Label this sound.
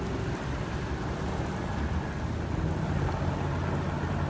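wind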